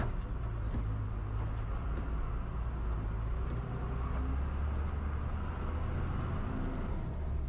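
Tata 1613c container truck's diesel engine running steadily while driving, a deep continuous rumble with road noise, heard from inside the cab.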